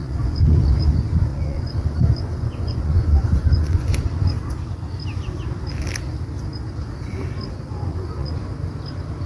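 An insect chirping steadily: a long run of short, evenly spaced high pips. A low rumble sits under it, heaviest in the first few seconds, and there are two sharp clicks about four and six seconds in.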